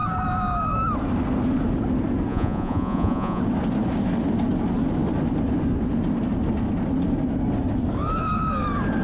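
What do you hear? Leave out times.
Steady rumble of a moving amusement-ride vehicle with wind buffeting the microphone. A few voices call out in long rising-and-falling cries.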